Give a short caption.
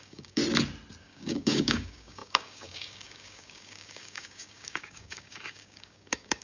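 A coin and a pointed metal tool scratching across the plastic back panel of a Samsung Galaxy A50: rough scraping strokes in irregular bursts, some of them sharp and loud.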